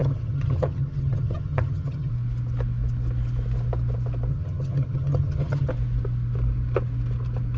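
Scattered light clicks and taps, about one a second, over a steady low hum.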